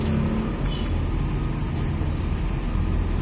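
Steady low engine rumble, unchanging in level.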